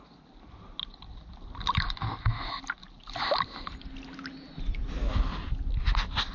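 Kayak paddle strokes: water splashing and trickling off the blade in irregular bursts, about two seconds in, at three and a half seconds, and again through the last two seconds, with a low rumble under the last burst.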